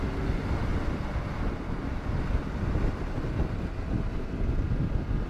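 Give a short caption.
Motorcycle engine running at low revs.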